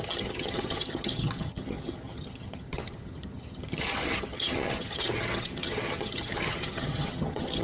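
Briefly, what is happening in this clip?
Hydrophobic powder-coated chalk being squeezed and crumbled in gloved hands over a bowl: irregular soft crunching and crinkling with rustling powder, and a few louder crunches along the way.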